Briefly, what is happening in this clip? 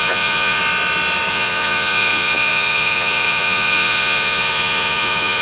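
Valve refacing machine running, its motor and spinning grinding wheel giving a steady whine over a low hum as a shovelhead engine valve is ground.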